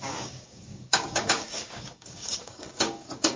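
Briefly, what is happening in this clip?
Screwdriver backing screws out of a computer tower's sheet-metal drive cage.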